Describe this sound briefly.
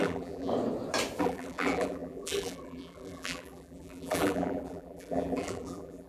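Close-up eating sounds: chewing and mouth noises, with scattered clinks of a metal spoon against ceramic plates.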